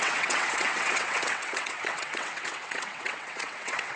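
Audience applauding steadily: many hands clapping in a hall.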